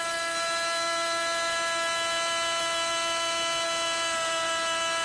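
Small benchtop milling machine running with its cutter in the work, giving a loud steady whine of several tones at once; the pitch shifts slightly a little after four seconds in.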